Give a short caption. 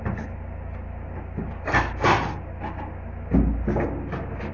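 A few scattered knocks and clunks of things being handled in a kitchen, like cupboard doors or utensils.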